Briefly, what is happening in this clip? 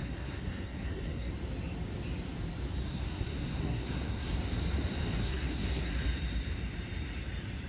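Freight train's autorack cars rolling steadily past, with a continuous rumble of steel wheels on the rails and, at times, high wheel squeal as the cars round the curve.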